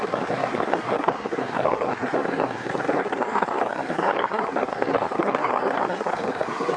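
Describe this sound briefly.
Motor vehicle driving slowly, heard from on board: engine and road noise.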